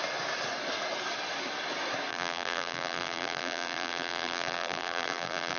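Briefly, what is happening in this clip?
Russian Railways passenger carriages rolling past close by as the train arrives at the station, a steady noise of wheels running on the rails.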